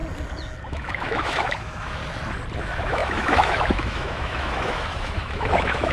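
Shallow water splashing and sloshing in irregular bursts, over a steady rumble of wind on the microphone.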